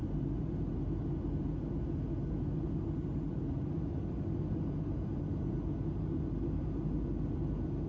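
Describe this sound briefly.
Steady low rumble of a Boeing 737-700's cabin on approach: the CFM56-7B engines and the rush of air over the fuselage heard from a window seat beside the wing.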